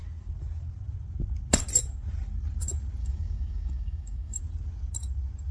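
Small glass clip-top jar's wire bail clasp being unlatched and the glass lid swung open: two sharp clinks about two seconds in, then a few lighter clicks of glass and wire as the open jar is handled.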